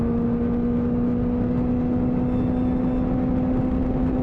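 Benelli 600i's inline-four engine pulling steadily at highway speed, its note climbing slowly as the bike gains speed, over heavy wind rush on the microphone.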